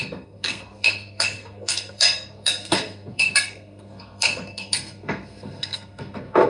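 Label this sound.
cutlery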